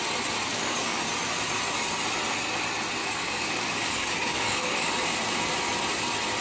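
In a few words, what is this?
band sawmill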